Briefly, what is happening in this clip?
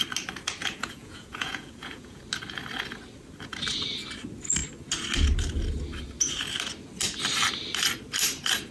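Metal solvent-trap tubes handled, clinking and scraping against each other.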